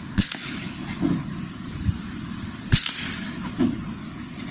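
Black Bunker BM8 .22 break-barrel air rifle firing twice, about two and a half seconds apart: two sharp reports, each with a short fading tail.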